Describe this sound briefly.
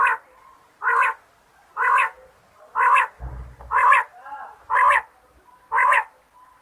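Caged quail (batair) calling.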